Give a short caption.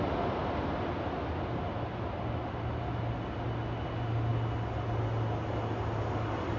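Airbus A380 jetliner landing and rolling out.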